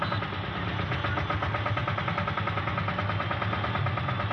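Vehicle engine idling in a traffic jam, running steadily with an even pulse.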